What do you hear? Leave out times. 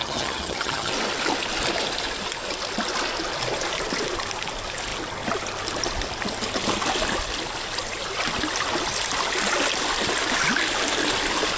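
Water lapping and sloshing.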